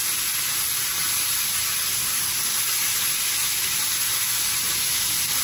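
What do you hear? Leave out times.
Cut-up bacon sizzling steadily in a hot cast iron skillet as it fries.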